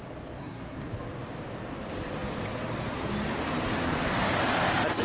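Road traffic moving off once the crossing gates lift: car engines and tyre noise grow steadily louder as vehicles approach and drive over the crossing. A short clatter comes near the end.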